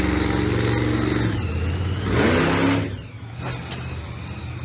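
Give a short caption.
Monster truck engines revving hard under load, with several sharp rising revs that fall back between bursts.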